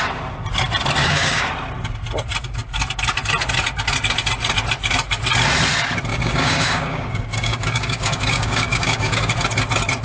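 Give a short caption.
The engine of a 1981–82 Tioga motorhome runs steadily, with a noise that the crew suspects comes from the water pump or its pulley.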